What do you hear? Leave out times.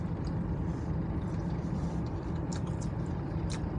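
Steady low hum inside a car's cabin, with a few faint, sharp clicks of someone chewing food.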